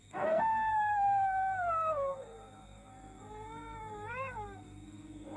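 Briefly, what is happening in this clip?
Dog howling.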